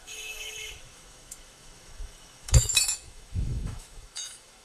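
Metal tools and brake parts clinking as a spanner works on a motorcycle's rear disc brake master cylinder: a short metallic ringing rattle near the start, a loud double clink about three seconds in, then a dull thump and one fainter clink.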